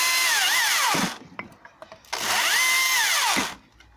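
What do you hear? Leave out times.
Husqvarna T536Li XP cordless battery chainsaw cutting thin branches into firewood: eight short cuts, each a high electric motor whine that rises as the trigger is pulled, dips in pitch as the chain bites into the wood, and stops. A short knock follows most of the cuts.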